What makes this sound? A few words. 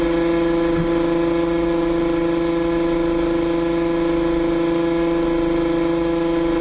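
motorcycle engine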